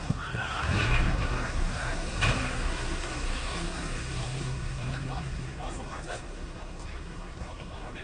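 Footballers shouting calls to each other across an outdoor pitch, with a sharp thump about two and a half seconds in, typical of a ball being kicked. A steady low hum runs through the second half under the play.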